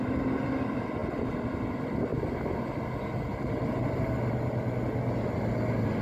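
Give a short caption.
Scania R450 semi-truck's 13-litre straight-six diesel pulling hard up a dirt climb as the rig passes close by, with a steady engine note.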